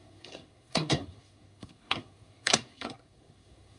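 Several light clicks and taps, about six over the four seconds, with the sharpest near one second and near the three-second mark: small craft items being handled off camera on the desk.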